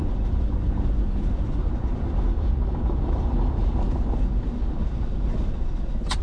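Truck driving along a road: a steady low rumble of engine and tyres, with one short sharp high sound near the end.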